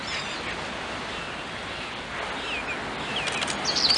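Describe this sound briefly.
Surf washing steadily under high, short calls from a resting flock of terns and gulls.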